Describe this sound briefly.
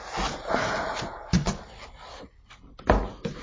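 Foam packing inserts and a cardboard box being handled while a product is unpacked: irregular rubbing, scraping and rustling, with a few dull knocks.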